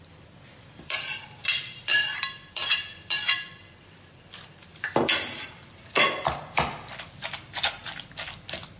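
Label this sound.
mortar and pestle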